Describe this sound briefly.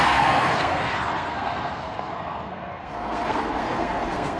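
Audi e-tron electric SUV driving past.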